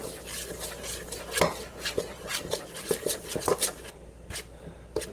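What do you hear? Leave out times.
A spoon stirring in a stainless steel mixing bowl.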